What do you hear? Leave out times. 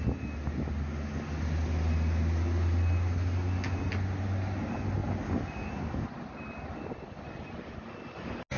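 Road traffic: car engines and tyres passing close by.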